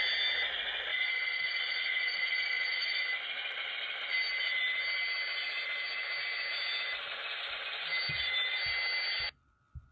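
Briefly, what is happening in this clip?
Sound from the HO-scale Broadway Limited Baldwin Centipede's Paragon 2 sound system, playing through the model's small onboard speaker.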